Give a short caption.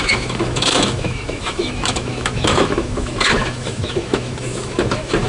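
Irregular clicks, taps and knocks of solar panel and flashing parts being handled and pressed into place on a roof.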